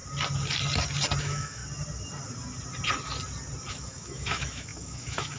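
Handling of a porous rock on wet ground: a few faint sharp clicks and knocks, the sharpest about a second in, over a faint low hum.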